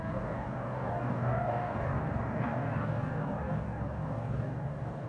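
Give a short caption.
Steady low background rumble with a hum, slowly rising and falling in level.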